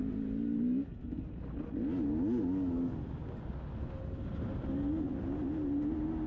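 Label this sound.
motorcycle engine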